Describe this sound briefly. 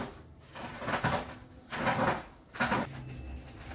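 Plastic mailer bag and bubble wrap crinkling, rustling and tearing as a parcel is cut open with scissors and unwrapped by hand, in irregular bursts.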